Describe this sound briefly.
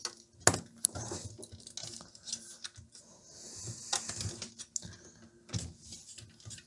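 Plastic front-panel clips of an amplifier being pried loose with a small screwdriver: scattered clicks, taps and scrapes of plastic against metal.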